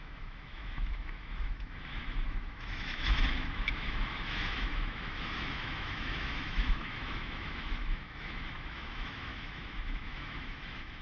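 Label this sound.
skis in snow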